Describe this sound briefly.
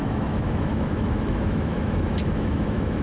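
Steady road and engine noise of a moving vehicle heard from inside the cabin, with a constant low hum.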